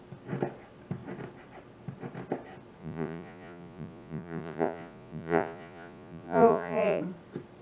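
Chef's knife slicing a pear and tapping down on a plastic cutting board, a row of irregular light knocks about once or twice a second. A short voice-like sound comes near the end.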